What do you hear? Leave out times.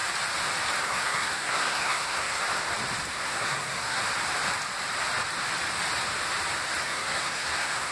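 Hurricane Maria's wind driving torrential rain: a steady, dense hiss of rain and wind.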